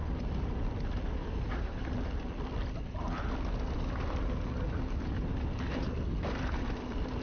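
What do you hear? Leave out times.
Giant Trance 3 full-suspension mountain bike ridden fast down a dusty dirt trail: a steady low rumble, with the bike clattering over bumps now and then.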